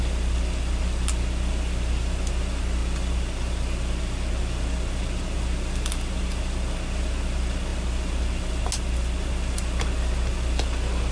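Steady low hum of room noise, with a few faint clicks and taps from small paper pieces being handled and pressed onto a card on a cutting mat; one sharper tap about eight and a half seconds in.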